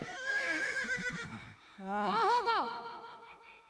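A person's voice in two long, rapidly quavering cries; the second starts loudest and fades away.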